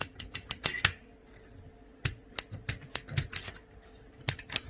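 Microswitches under the keys of a 3D-printed Enigma machine keyboard clicking as the keys are pressed one after another: sharp clicks in quick runs with short pauses. Each click shows the switch's little steel arm engaging, so that key works.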